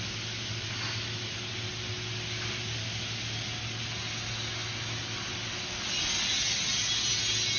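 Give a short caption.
Steady machine-shop noise: a low hum under a continuous hiss.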